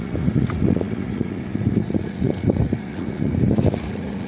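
An engine on board the fishing boat hums steadily, with wind buffeting the microphone in irregular gusts.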